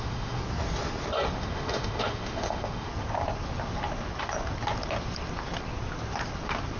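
Basset hound eating from a metal bowl: scattered crunching and clinks against the bowl, the loudest a sharp clink about a second in.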